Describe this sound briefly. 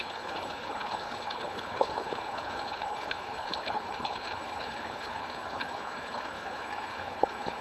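Underwater ambience recorded through a camera's waterproof housing while diving over a reef: a faint, steady hiss with scattered small clicks and crackles.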